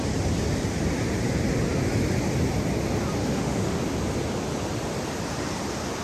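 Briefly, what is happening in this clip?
Ocean surf washing on the beach, swelling and easing, with wind blowing on the microphone.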